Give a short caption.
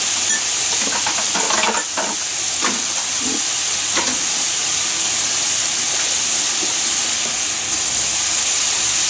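Frozen french fries deep-frying in a pan of hot oil: a steady sizzle with a few small clicks here and there.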